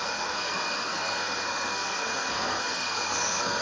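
Electric drill running at a steady speed with a constant motor whine, boring bolt holes through the hinges and the wooden door.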